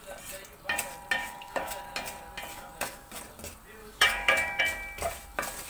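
Wooden spoon stirring and scraping vermicelli around a stainless steel pot as it toasts in hot oil, with a light sizzle. A couple of knocks of the spoon against the pot leave it ringing briefly, the loudest about four seconds in.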